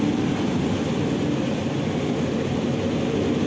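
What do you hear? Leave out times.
Rice mill machinery running steadily: an even, dense mechanical noise of motors, rollers and grain moving through the mill.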